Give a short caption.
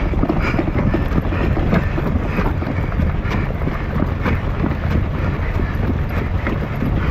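Footsteps and the tyres of a Royal Enfield Himalayan crunching over a dirt road as the motorcycle is pushed uphill by hand with its engine dead. Under a steady low rumble there are irregular crunches and knocks, a few of them louder.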